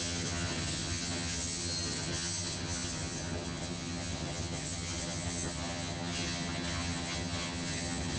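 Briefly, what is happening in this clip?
Freight cars of a CN freight train rolling past on a curve: a steady rumble and clatter of steel wheels on rail, with high-pitched flange squeal from the wheels coming and going.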